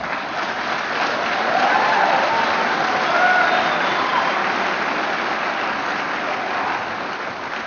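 Audience applauding, swelling over the first couple of seconds and easing off toward the end, with a few cheers mixed in.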